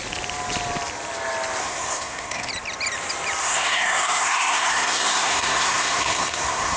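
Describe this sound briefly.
Riding noise of a bicycle on a snowy, slushy path: a steady hiss of wind and tyres that swells and fades in gusts.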